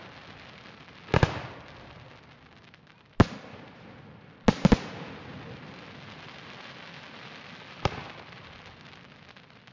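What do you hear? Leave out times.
Aerial firework shells bursting overhead.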